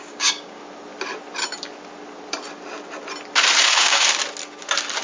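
A utensil scraping a few times against a nonstick metal bundt pan, loosening a cooled cake from its sides. About three and a half seconds in, a sheet of parchment paper rustles loudly as it is laid over the pan, with a shorter rustle near the end.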